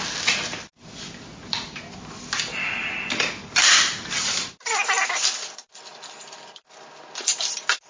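Crinkling of plastic wrap and cardboard packaging as the parts of a new Dyson cordless vacuum are unpacked, with one loud rustle about three and a half seconds in. A few short squeaky sounds come near the end.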